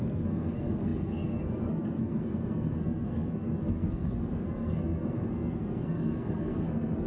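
Steady drone of a car driving along a paved street, heard from inside the cabin: engine and tyre road noise, even in level throughout.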